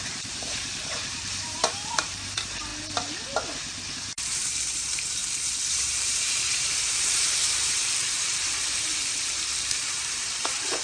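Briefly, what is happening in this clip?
Food frying in a hot metal wok over a wood fire, a metal spatula scraping and clinking against the pan while it is stirred.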